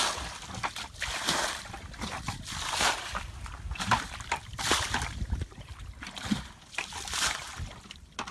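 Muddy water sloshing and splashing as a plastic bucket scoops it out of a shallow ditch and tips it out, one bucketful after another, about once every second or so.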